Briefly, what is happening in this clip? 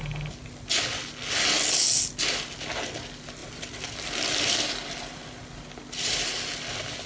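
Soap-soaked sponges squeezed and scrunched by hand in sudsy water.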